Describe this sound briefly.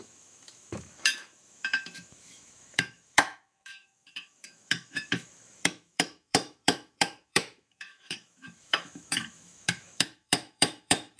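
Hammer striking a punch to drive the old crankshaft oil seal out of a Briggs & Stratton engine's aluminium crankcase cover.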